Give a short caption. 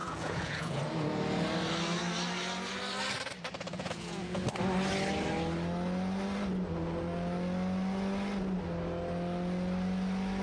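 Turbocharged 2.0-litre four-cylinder of a tuned, roughly 500 hp Lancia Delta HF Integrale under hard acceleration. The revs climb and drop again and again through gear changes.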